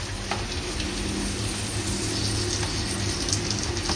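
Chopped onion and chili frying in oil in a small saucepan, a steady sizzle, stirred with a small utensil. A low steady hum runs underneath.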